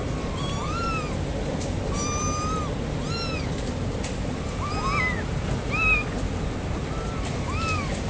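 Kittens meowing repeatedly: short, high-pitched mews rising and falling in pitch, about one a second, two overlapping about four and a half seconds in, over a steady low background noise.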